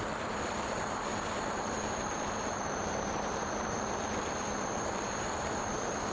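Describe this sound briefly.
Onboard sound of a Skyhunter FPV plane in flight: steady wind rush over the airframe with its electric motor and propeller running, a constant low hum under a high whine that wavers slightly.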